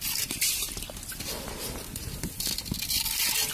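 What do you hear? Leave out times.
Uncooked rice grains swept by hand across an aluminium bowl and trickling into a pot of water.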